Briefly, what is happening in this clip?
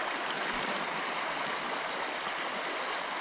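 Shallow stream running over a stone and gravel bed: a steady rush of moving water.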